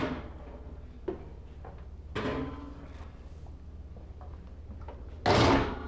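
Metal baking sheet and oven rack scraping and knocking as a tray of baked pastry rolls is slid out of the oven, with a loud clatter about five and a half seconds in.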